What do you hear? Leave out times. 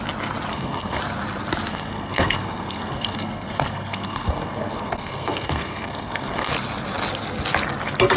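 Mushrooms, carrots and capsicum stir-frying in oil in a pan, with a loud, steady sizzle.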